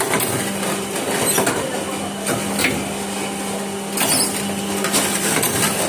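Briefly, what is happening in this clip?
Hydraulic interlocking-brick press machine running through a pressing cycle.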